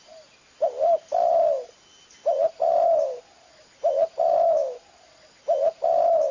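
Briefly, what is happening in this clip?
Spotted dove cooing: a short phrase of two or three coos repeated over and over.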